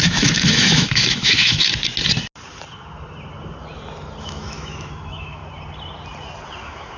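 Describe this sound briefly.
Wild turkey yelping.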